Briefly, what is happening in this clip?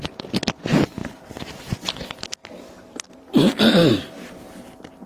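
Handling noise from a handheld microphone as it is held and fiddled with: scattered clicks, knocks and rubbing.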